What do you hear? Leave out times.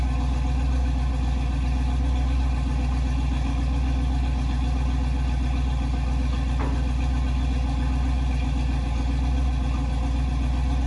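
Chevrolet 350 small-block V8 idling steadily, heard from behind the truck on what is plausibly its first run after the transmission and transfer case went in.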